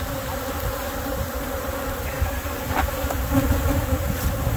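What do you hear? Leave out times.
Honey bees from opened hives buzzing all around, a steady droning hum of many bees in flight.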